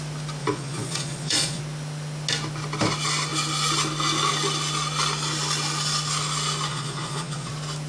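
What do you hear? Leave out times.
A single sharp crack as a glass pane snaps in two.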